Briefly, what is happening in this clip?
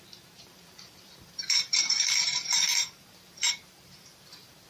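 Red homemade slime being kneaded and stretched by hand, giving sticky clicks and small pops.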